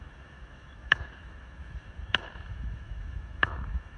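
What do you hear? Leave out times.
Hammer driving a surveyor's peg into turf: one light tap.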